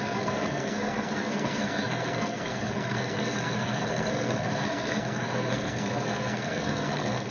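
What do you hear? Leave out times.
Rostock delta 3D printer running a print: its stepper motors whine and buzz in tones that keep shifting as the hot end moves over the layer, over a steady mechanical hum.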